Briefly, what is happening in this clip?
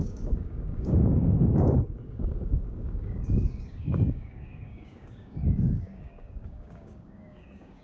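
Steady low rumble of an electric unicycle ridden along a dirt forest trail.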